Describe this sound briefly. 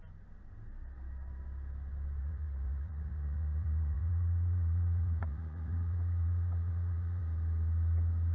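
Small aluminum fishing boat under way on a lake.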